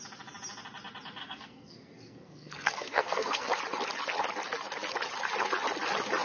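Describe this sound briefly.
A hand swirls and splashes water in a plastic basin to wash plastic toys.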